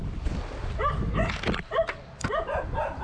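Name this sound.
dog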